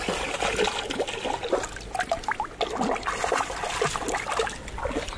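Shallow, clear river water trickling over pebbles, with small irregular splashes as a hand and bare feet move in it.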